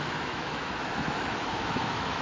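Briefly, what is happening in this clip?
Road traffic passing on a city street: a steady rush of car tyres and engines that swells as vehicles go by.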